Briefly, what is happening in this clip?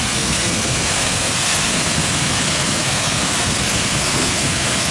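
Waterfall pouring into a rock plunge pool: a loud, steady rush of falling water.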